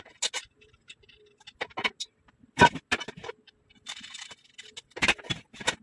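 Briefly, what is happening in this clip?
Black steel bed frame being assembled by hand: scattered clicks and knocks of metal parts and bolts, with scratchy scraping between them.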